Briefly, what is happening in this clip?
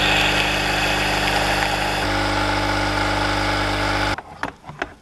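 Philips Senseo coffee pod machine brewing: its pump runs with a steady hum as coffee streams into a mug.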